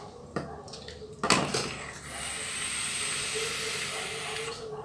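Vape atomizer being drawn on: a faint click, then a sharp click, then about three seconds of airy hiss with a light crackle as air is pulled through while the staggered fused Clapton coil fires and vaporises the liquid.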